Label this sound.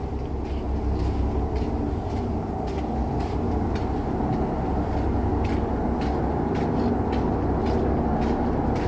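ship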